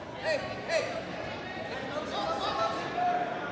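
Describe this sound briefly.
Spectators and coaches talking and calling out over each other at a wrestling match.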